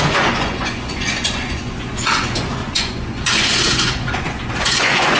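Hand chain hoist being worked to lift a straight-eight flathead engine out of a car: its chain rattles and clinks in short irregular bursts.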